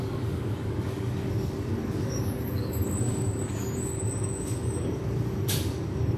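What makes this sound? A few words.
machine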